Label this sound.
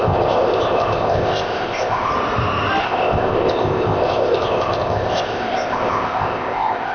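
basketball bounce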